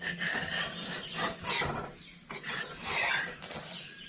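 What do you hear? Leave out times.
Steel spatula scraping around the edge of a rice bhakri on a tava, loosening it from the griddle.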